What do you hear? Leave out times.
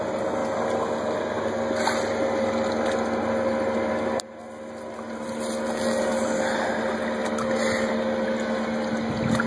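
A steady mechanical hum with two held tones over background noise, like a motor running at a distance.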